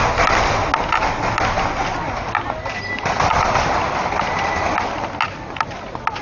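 Footsteps on a path: sharp, hollow clacks at a walking pace of about two a second, over a light outdoor hiss.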